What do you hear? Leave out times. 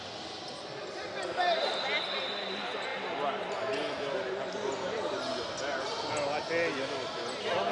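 Basketball bouncing on a hardwood gym floor, the knocks echoing in a large hall, with players' voices. A brief high steady whistle tone sounds a few times.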